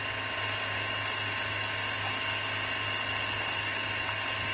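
Milling machine running steadily, its spindle spinning a Chrysler distributor with the cap off: an even motor hum with a few steady whining tones above it.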